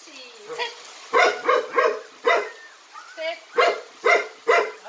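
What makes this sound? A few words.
dog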